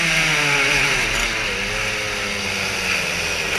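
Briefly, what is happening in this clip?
Racing kart engine heard from on board the kart, its pitch climbing on the straights and dropping under braking for the corners, again and again through the lap, over a steady rushing hiss of wind.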